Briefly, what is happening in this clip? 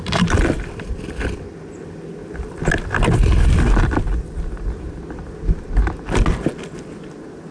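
Bursts of sharp knocks and taps on a five-litre plastic bottle bird feeder as great tits land and move about on it.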